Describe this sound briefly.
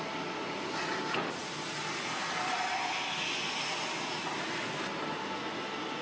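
Forging-shop noise as red-hot steel is worked under a heavy forging press.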